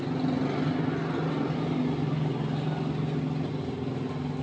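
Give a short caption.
Motorcycle engine running steadily.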